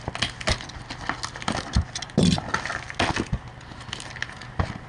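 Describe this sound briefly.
Plastic packaging crinkling and rustling as bike pedals are unwrapped by hand, with irregular sharp clicks and knocks from the wrapping and box being handled.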